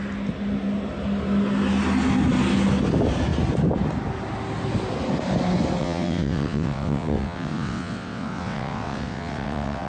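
A motor vehicle nearby: a steady low engine hum, then a rush of sound that swells about one and a half to three and a half seconds in and fades. A few knocks of the phone being handled come around the loudest point.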